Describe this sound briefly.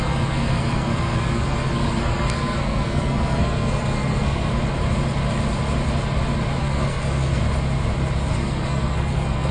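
Midland Red BMMO D9 double-decker bus under way, its diesel engine running steadily with road and body noise.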